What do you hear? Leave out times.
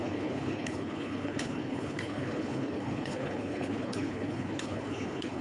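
Metal spatulas scraping and tapping on a stainless-steel rolled-ice-cream cold plate, giving many sharp irregular clicks and a few short squeaks, over a steady background din.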